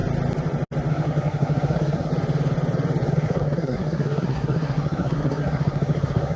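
Engine of a Westwood S1300 ride-on lawn mower running steadily under way, heard from the driver's seat, where it is very loud. The sound cuts out for an instant about half a second in, then runs on with a slight pulsing.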